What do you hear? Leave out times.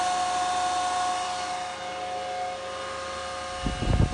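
Antminer S9 Bitcoin miner's cooling fans running at full speed: a steady rush of air with a whine of several steady tones.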